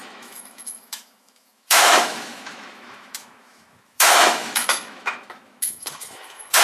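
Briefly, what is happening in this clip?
Gunshots from a Swiss Arms PE 90, the semi-automatic SIG 550 rifle in 5.56x45 mm NATO, each with a sharp crack and a ringing tail.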